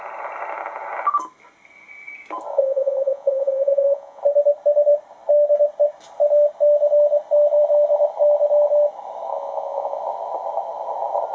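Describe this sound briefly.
Morse code (CW) signal received on an HF ham transceiver: a steady tone of about 600 Hz keyed on and off in dots and dashes over receiver hiss.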